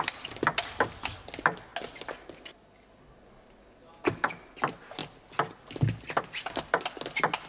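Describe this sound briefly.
Table tennis rallies: the celluloid ball clicking rapidly back and forth off the rubber bats and the table top. The clicks come in three runs of play, separated by short pauses between points.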